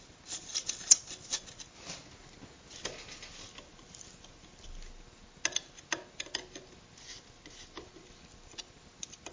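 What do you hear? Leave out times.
Allen wrench working the muffler bolts of an Echo SRM-230 trimmer as the muffler is bolted back on: faint, irregular metal clicks and light scrapes, with a few sharper taps.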